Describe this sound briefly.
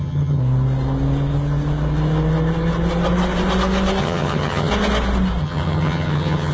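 Turbocharged GTI engine heard from inside the cabin, pulling under load while boost builds.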